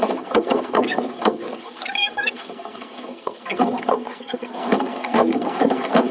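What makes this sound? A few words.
rowing boat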